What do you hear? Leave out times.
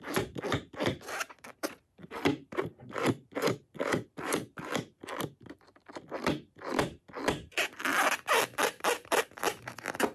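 Fingers squeezing and rubbing a filled latex balloon.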